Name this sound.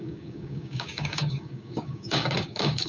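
glass jar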